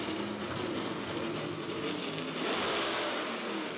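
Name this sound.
race car engine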